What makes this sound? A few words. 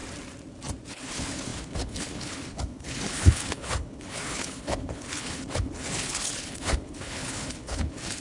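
slime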